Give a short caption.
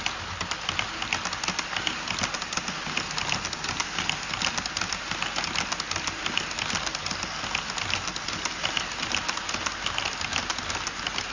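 HO-scale model train rolling along KATO Unitrack.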